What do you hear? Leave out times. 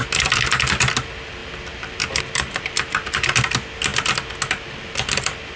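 Fast typing on a mechanical keyboard with round, typewriter-style keycaps.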